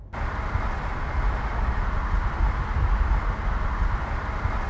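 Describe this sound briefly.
Mercedes-Benz A-Class driving along a road.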